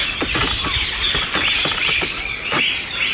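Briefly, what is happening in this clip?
Birds chirping and twittering.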